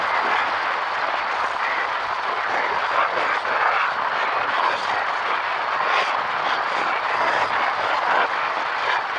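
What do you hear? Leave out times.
Wind rushing over the microphone with road noise while riding a motorcycle on a city street.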